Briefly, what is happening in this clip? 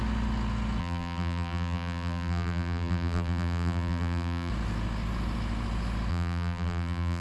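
JCB Teleskid skid steer's diesel engine running steadily as it works its bucket, scooping mulch out of a dump truck body. The engine note steps up and down a few times with the load.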